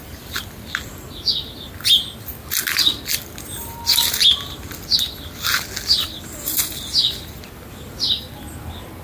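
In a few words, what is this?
bird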